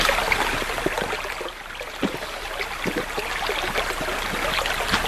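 Stream water running over stones, with a steady rush and many small irregular gurgles and splashes.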